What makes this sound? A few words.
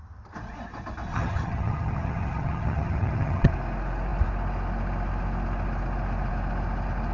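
truck engine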